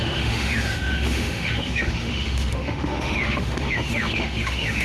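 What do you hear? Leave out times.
Chickens clucking.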